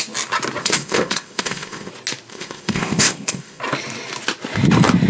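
Duct tape wallets being handled and folded: a run of crinkles and crackles from the taped surfaces, with a couple of dull knocks about two and a half and four and a half seconds in.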